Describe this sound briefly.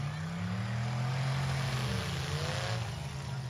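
Demolition derby car's engine revving hard under load.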